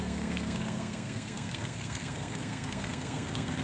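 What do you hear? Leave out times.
Rain that has eased, falling steadily onto standing flood water: a continuous even hiss of drops. A low steady hum runs underneath for much of the time.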